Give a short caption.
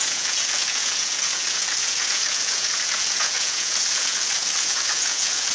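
Hailstones pelting down on ground, plants and house in a dense, steady hiss of countless small ticks.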